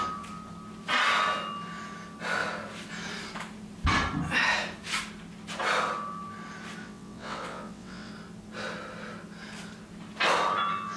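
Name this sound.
breathing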